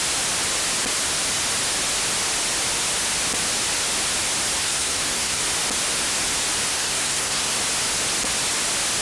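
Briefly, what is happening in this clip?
Loud, steady hiss like white noise or static, even and unchanging, strongest in the treble, with no other sound in it.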